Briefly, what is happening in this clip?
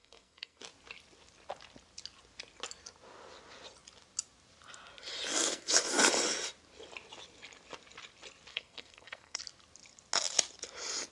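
Eating sounds.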